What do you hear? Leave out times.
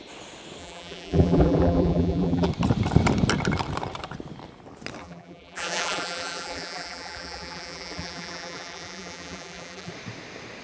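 Air rushing and hissing out of an NRS inflatable rescue boat's opened valves as the boat is deflated. Several shorter bursts of hiss and a lower rushing sound come first.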